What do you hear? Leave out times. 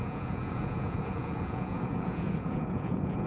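Steady, loud wind noise buffeting the microphone of a camera on a bicycle riding along the road.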